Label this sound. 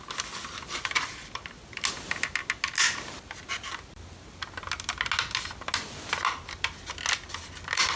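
plastic model kit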